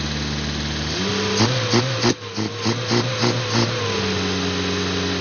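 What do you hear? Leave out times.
Datsun 510's four-cylinder engine with twin SU carburettors, just started and idling steadily.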